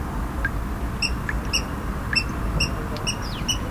Baie de mémard, Aix-les-Bains, France - Poule d'eau
Sur un ponton flottant baies de Mémard au bord de l'eau près d'une roselière, faible activité des oiseaux en cette saison, les cris répétitifs d'une poule d'eau, quelques moineaux, des canards colvert, goelands au loin.....
France métropolitaine, France, 2 October 2022